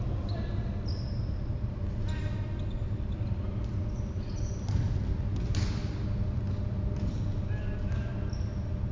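Indoor futsal game: a ball being kicked and bouncing on a wooden sports-hall floor, with short high squeaks of shoes on the boards. A sharp kick about five and a half seconds in is the loudest sound.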